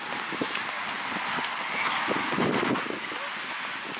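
Horse's hooves thudding on turf at the canter, an irregular run of dull beats that is loudest in a cluster a little before the end.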